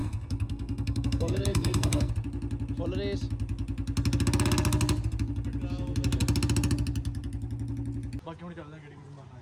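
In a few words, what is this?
motorcycle engine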